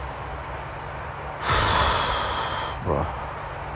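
A man's long, loud breath out into the microphone, a sigh lasting over a second that fades away, followed by a spoken 'bro'.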